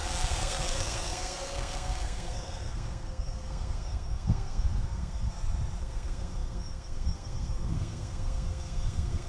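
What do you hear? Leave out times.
DJI Phantom 3 Standard quadcopter hovering overhead, its propellers giving a steady buzzing hum of several even tones.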